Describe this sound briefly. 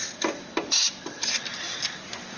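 Aerosol can of WD-40 spraying penetrating oil onto rusty exhaust bolts in several short hissing bursts.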